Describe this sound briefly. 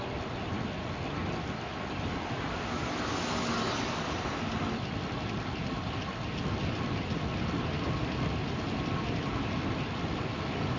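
Steady road traffic noise from cars on a highway.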